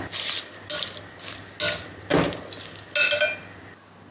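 Metal tongs tossing shredded cabbage coleslaw in a glass mixing bowl: about six short clinks of metal against glass, some briefly ringing, mixed with the rustle of the vegetables, stopping near the end.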